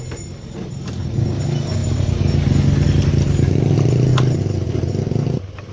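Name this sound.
engine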